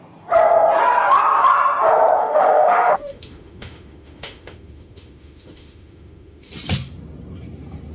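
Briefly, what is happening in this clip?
A Great Dane vocalizing in drawn-out barks.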